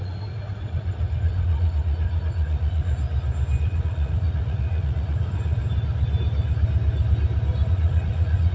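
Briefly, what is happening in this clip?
Diesel-electric locomotive engine running with a steady, pulsing low rumble as it approaches slowly along the track, with faint whines, one rising in pitch.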